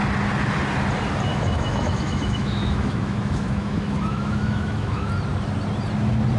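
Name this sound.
road traffic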